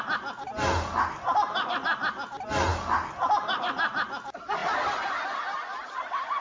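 Snickering laughter that seems to repeat in a loop, with a sharp knock about a second in and again near three seconds. The laughter goes on in a different form from about halfway through.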